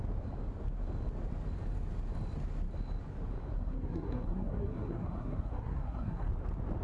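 Wind buffeting the microphone of a vehicle-mounted GoPro moving through streets, a loud steady low rumble with road noise under it. A faint high-pitched beep pulses about every two-thirds of a second for most of it.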